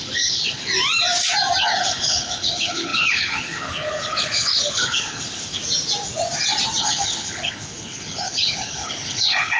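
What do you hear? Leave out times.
Songbirds chirping and trilling, with bursts of rapid trills coming and going.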